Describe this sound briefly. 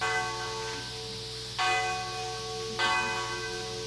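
Church bell tolling.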